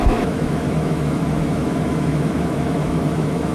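Steady fan-like machine hum with a background hiss in a small room, with one short low thump about a third of half a second in.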